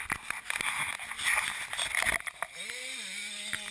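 Knocks, crackles and wind rumble of a moving GoPro. About three seconds in, a steady pitched drone sets in.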